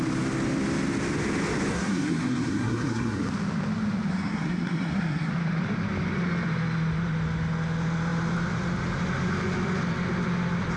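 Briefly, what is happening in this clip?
Williams FW29 Formula One car's engine running at speed, heard from the cockpit.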